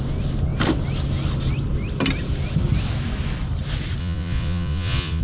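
A few sharp knocks and clunks of gear being handled aboard a bass boat, the loudest about two seconds in, over a low hum that drops out and comes back.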